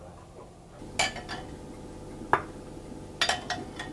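A metal spoon clinking against a glass cooking pot while stirring vinegar-and-sugar pickle brine: several sharp clinks, the loudest about two and a half seconds in, over a faint steady hum.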